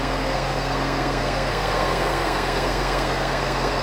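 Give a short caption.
Farm tractor engine running steadily while it moves a grain cart into a metal shed.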